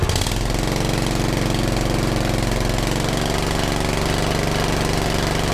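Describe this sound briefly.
A Predator 420 cc single-cylinder four-stroke engine being started after its carburettor was cleaned.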